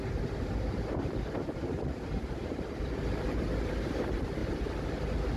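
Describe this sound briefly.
Wind buffeting the microphone over the low rumble and water wash of a car ferry underway.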